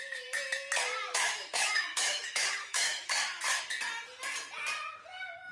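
Metal pot lids banged with a spoon like cymbals: a fast run of ringing clangs, about five a second, that stops about four and a half seconds in. Held steady notes follow near the end.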